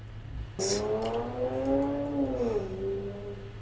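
A short sharp noise about a second in, then a single long moan-like voice lasting nearly three seconds, its pitch rising and then falling.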